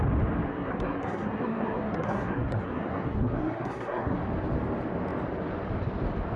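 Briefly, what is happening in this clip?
Jet noise from a formation of CT-114 Tutor trainers, each with a single J85 turbojet, flying past.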